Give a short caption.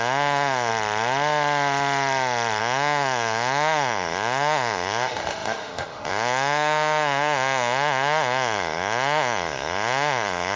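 Two-stroke chainsaw running hard while ripping lengthwise through a log of ulin (Bornean ironwood).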